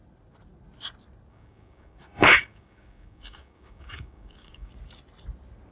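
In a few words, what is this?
slime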